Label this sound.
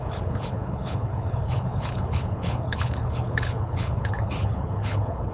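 clicking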